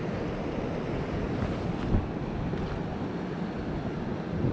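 River water rushing over a shallow stony riffle, a steady wash, with one brief knock about two seconds in.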